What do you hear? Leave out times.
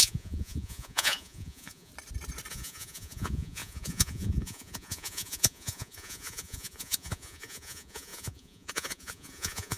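A cleaver blade shaving and scraping a thin bamboo strip: a long run of quick, light scrapes and clicks.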